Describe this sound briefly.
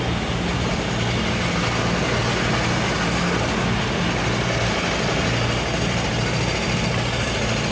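Helicopter running steadily, a constant low engine and rotor drone.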